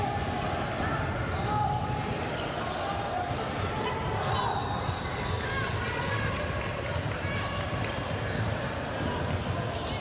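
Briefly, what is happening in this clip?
Basketball dribbling on a hardwood court, with sneakers squeaking and indistinct voices of players and spectators echoing in a large gym.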